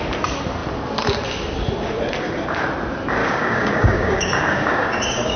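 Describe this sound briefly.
Table tennis rallies: the ball clicking sharply off the bats and the table in quick succession, over voices echoing in a sports hall.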